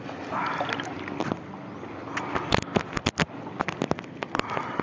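Water sloshing and splashing at the shore, with a quick irregular run of sharp clicks and knocks through the second half.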